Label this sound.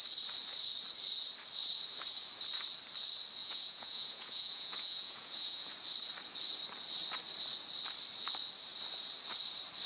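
cicada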